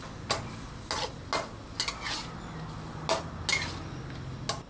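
Metal wok spatula clanking and scraping against a steel wok while stir-frying beef, about eight sharp strikes at an uneven pace that stop shortly before the end.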